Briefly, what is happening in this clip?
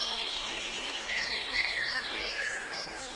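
Several wild songbirds singing and calling with many short chirps and trills.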